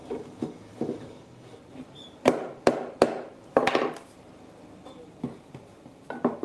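Wooden toolbox parts knocking against each other and a wooden workbench as a joint is fitted and handled: a few light taps, a cluster of sharp knocks about halfway through, and a few more just before the end.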